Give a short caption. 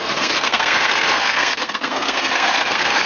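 Vegetable increment cutter running.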